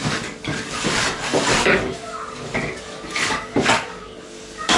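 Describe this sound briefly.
Cleanup clatter: a wet mop knocking and scrubbing on wooden floorboards and a dustpan scraping up stove debris.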